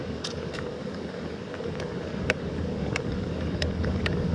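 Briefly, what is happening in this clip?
Bicycle rolling along a paved park path: wind buffeting the microphone and tyre rumble.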